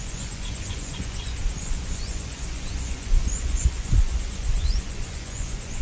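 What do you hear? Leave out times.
Outdoor ambience.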